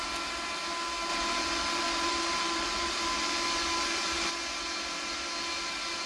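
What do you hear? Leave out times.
Electric locomotive moving slowly away, with the steady whine of its traction equipment and cooling fans in several fixed tones over a hiss.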